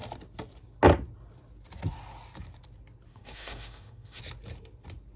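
Hands handling paper tracker cards and a cash binder's clear plastic pouch: a sharp knock about a second in, then rustling and crinkling of plastic and paper with scattered light clicks.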